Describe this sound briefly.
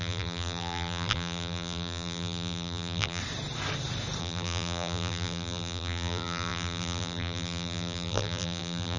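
Steady, high-pitched insect drone in a forest, with a few sharp clicks now and then and faint short chirps.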